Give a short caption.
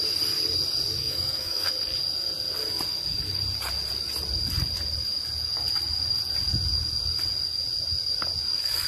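Insects trilling steadily at one high pitch throughout, with soft footsteps on a dirt path now and then.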